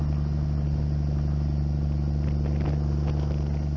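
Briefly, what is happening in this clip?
Diesel engine of a muck cart running under load as it drives along the road.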